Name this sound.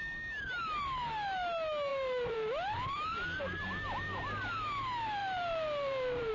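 siren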